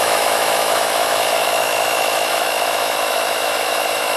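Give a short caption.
Small 12-volt tyre-inflator compressor from a Dunlop Tech tyre repair kit switching on abruptly and running at a steady pitch, building pressure with its gauge near 2 bar.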